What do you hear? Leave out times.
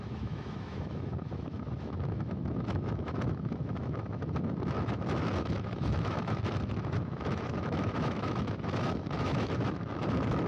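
Wind buffeting the microphone of a phone held out of a moving train's window, over the steady running noise of the train, with a faint steady high whine.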